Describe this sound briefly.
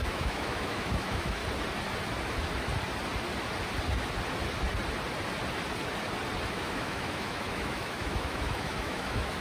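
Heavy monsoon rain pouring steadily onto trees, foliage and a wet gravel yard, an even hiss.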